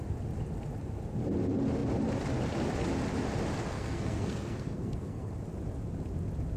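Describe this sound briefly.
Thunderstorm: steady rain with rolling thunder.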